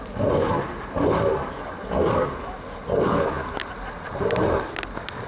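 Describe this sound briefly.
A vehicle engine idling steadily under a murmur of people's voices, with scattered clicks.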